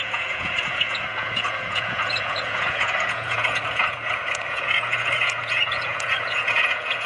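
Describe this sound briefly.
Crawler bulldozer at work: steady metallic clatter and squeal of its steel tracks over the running diesel engine.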